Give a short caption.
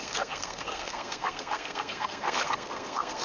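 A dog barking repeatedly.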